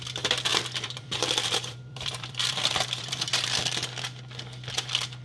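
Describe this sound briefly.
Aluminium foil and parchment paper crinkling and rustling as hands unwrap a foil parcel.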